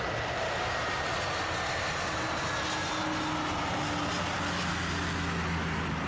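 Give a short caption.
An Airbus A320's twin turbofan engines on final approach, growing louder as the airliner comes in and passes.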